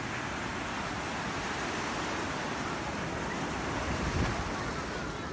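Ocean surf breaking and washing through the shallows: a steady rush of water that swells loudest about four seconds in.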